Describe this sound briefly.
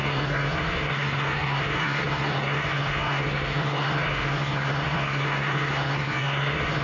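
Borewell drilling rig and its diesel-driven air compressor running steadily: a constant low engine hum under a continuous hiss of air and water blowing out of the bore.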